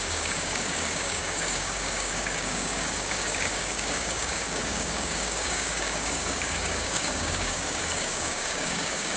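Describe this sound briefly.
Food sizzling in a hot wok.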